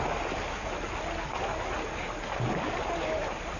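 Shallow river running over rocks: a steady rush of water, with faint voices now and then.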